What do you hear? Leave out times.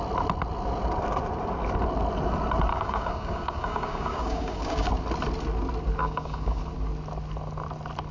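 Recumbent trike rolling along pavement: a steady hum of tyres and drivetrain with frequent small rattles, picked up by a camera mounted on the trike's frame.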